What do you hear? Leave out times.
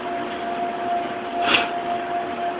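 Near quiet.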